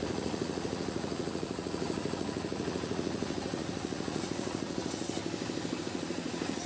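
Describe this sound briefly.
Band sawmill running steadily with an even, rapid pulsing hum from its drive, while the band-saw blade cuts through a mahogany log.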